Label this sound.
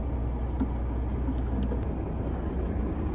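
truck engine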